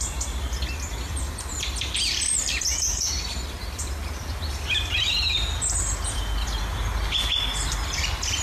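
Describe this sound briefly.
Small songbirds chirping and singing, many short high calls and trills overlapping throughout, over a low steady rumble.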